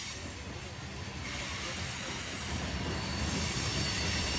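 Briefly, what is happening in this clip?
Freight train of covered hopper cars rolling past close by: a steady rumble and rattle of steel wheels on the rails, with a high squeal from the wheels running through it.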